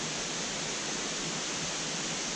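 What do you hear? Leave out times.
Steady, even rushing of flowing water from a mountain stream.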